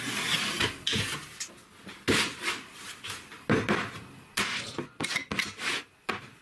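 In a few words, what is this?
welder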